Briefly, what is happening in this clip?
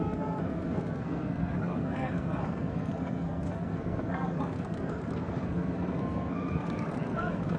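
A motor running steadily with a low drone, likely a motorboat's.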